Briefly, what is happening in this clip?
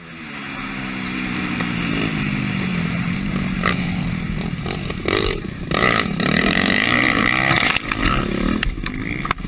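Dirt bike engine running hard on a motocross track, heard from the rider's helmet camera: the pitch falls and rises with the throttle and gear changes, with wind rushing on the microphone.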